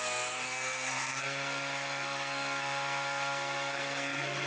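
3018Pro CNC spindle running a 1 mm drill bit into a copper-clad circuit board. In the first second and a half a louder rasping hiss comes as the bit bores through the board, and the motor's whine sags in pitch under the load. Then it settles back to a steady whine.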